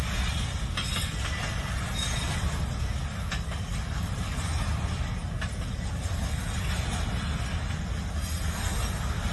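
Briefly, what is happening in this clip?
Double-stack intermodal freight train rolling past: a steady rumble of steel wheels on the rails, with scattered clicks and knocks as the well-car wheels pass over rail joints.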